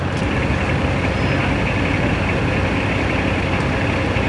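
A fire engine idling at a steady low rumble, with an even hiss of street noise above it.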